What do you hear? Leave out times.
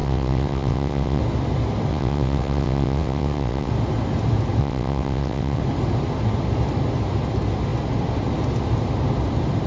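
Cabin noise of an Embraer 170 airliner in flight: a steady, deep drone from its twin turbofan engines and the air rushing past the fuselage.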